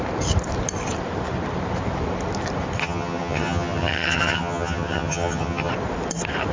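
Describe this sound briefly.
Eating chowmein: a metal utensil clicking and scraping against a plate at irregular moments, with mouth sounds of noodles being eaten, over a steady background hiss.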